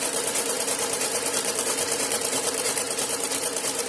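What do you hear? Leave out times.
XB0320 outside-seam pattern sewing machine stitching around the edge of a shoe, a fast, steady stitching rhythm.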